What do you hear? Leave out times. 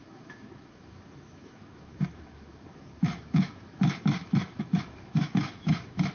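Quail pecking at bait on a cardboard trap platform.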